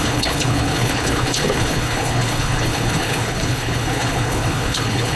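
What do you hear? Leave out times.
Chopsticks picking at pan-fried jeon on a foil-lined platter, giving a few scattered light clicks and ticks. A steady low room hum runs underneath.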